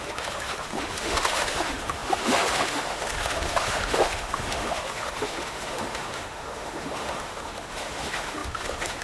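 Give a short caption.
Aquarium water trickling and gurgling: a faint, steady splashing with fine crackle that swells and eases now and then.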